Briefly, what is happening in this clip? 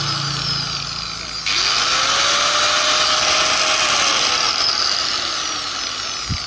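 100-volt, 720 W Hitachi 100 mm angle grinder running free with no disc, a steady whine.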